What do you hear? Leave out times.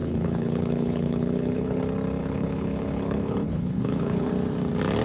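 ATV engine revving hard with its wheels spinning in deep mud as the quad is pushed free.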